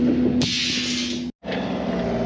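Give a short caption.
Hydraulic excavator's diesel engine running steadily at working speed while it lifts a strapped bundle of rebar. A few short hissy, rasping bursts sound over it.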